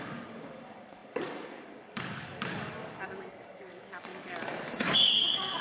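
A basketball bouncing on a hardwood gym floor, four separate bounces in the first three seconds as a free-throw shooter dribbles before the shot. Near the end comes a short, loud, high-pitched whistle blast, the loudest sound here, over a low murmur of spectators.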